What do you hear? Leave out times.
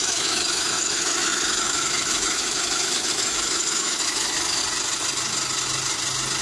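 A small electric motor driving an old pillar drill through bicycle and lawnmower chains and sprockets on a sewing-machine treadle stand, running steadily with a mechanical whir.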